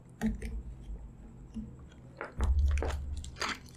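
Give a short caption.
Slurping and sucking through the straw of a small Maaza juice carton, with small clicks and crackles as the carton is squeezed in the hand.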